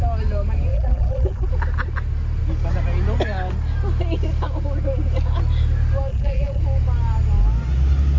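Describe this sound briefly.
Steady engine and road rumble of an open-top double-decker tour bus heard from its upper deck.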